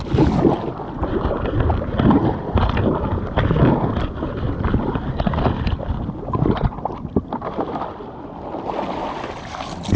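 Double-bladed kayak paddle dipping and pulling through the sea, stroke after stroke, with water splashing and dripping off the blades and sloshing along the kayak hull.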